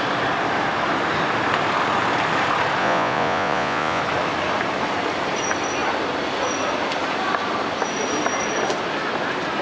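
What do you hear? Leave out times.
Steady street ambience.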